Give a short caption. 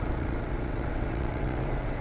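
BMW F850GS parallel-twin engine running steadily under load as the motorcycle climbs a steep hill at low speed.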